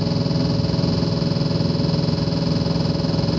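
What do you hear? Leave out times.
Ford 7.3L Godzilla pushrod V8 idling steadily at about 900 rpm on an engine dyno.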